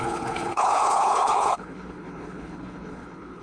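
Commercial espresso machine pulling two shots, its pump humming steadily. About half a second in there is a much louder noisy burst lasting about a second, then a quieter steady hum.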